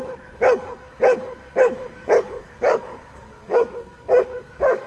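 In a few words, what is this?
dog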